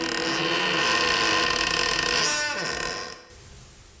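Harsh, dense sustained horror-film sound-design drone that ends about three seconds in with a falling pitch sweep, then drops away to a faint hiss.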